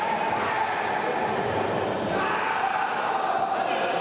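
Crowd of spectators shouting and cheering without a break, with voices calling out over it.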